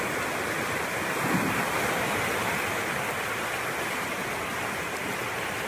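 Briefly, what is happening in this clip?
Muddy flash-flood water rushing across open ground with a steady, full rushing noise.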